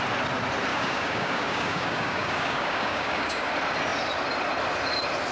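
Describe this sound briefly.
A pair of British Rail Class 31 diesel locomotives, their English Electric V12 engines running loud and steady as they haul a train of loaded hopper wagons past and away.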